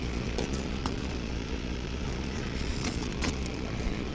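A few faint taps and scuffs of a hand on a perforated metal gutter guard and the asphalt shingle edge above it, over a steady low background rumble.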